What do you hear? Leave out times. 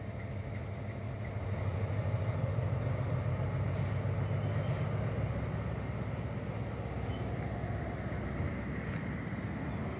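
CrossCountry HST moving along the platform.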